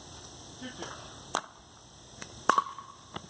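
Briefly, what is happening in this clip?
Pickleball paddles hitting a plastic pickleball during a rally.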